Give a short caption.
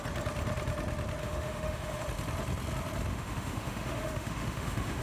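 John Deere B's two-cylinder engine running steadily while the tractor drives along, its exhaust giving an even, rapid popping beat with a steady whine above it.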